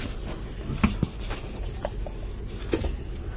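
Scattered light clicks and taps over low room noise, the sharpest click right at the start and a few smaller ones spread through.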